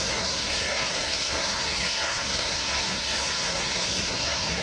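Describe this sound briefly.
Horizontal directional drilling rig boring with a 650 mm hole opener, a loud steady roar with a high rush of air and dust blowing out of the bore around the drill pipe.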